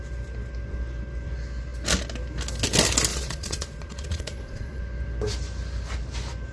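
Checkered paper basket liners crinkling as they are handled and tucked into plastic food baskets, in a few short bursts, the loudest about two and a half seconds in.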